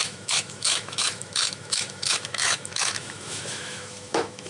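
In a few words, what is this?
salt mill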